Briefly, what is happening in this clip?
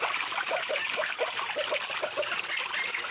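Water splashing and trickling in a shallow paddling pool, stirred up by children's kicking legs and feet, in a run of small, irregular splashes.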